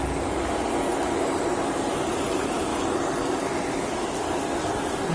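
Sliced red onions sautéing in oil in a stainless steel skillet: a steady, even sizzle.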